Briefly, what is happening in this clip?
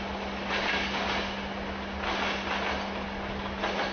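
Passenger train coaches rolling past close by, their wheels clicking quickly over the rail joints.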